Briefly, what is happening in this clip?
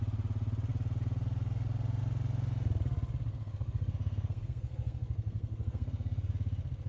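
An engine running steadily at a low, even pitch, with a light clatter over it.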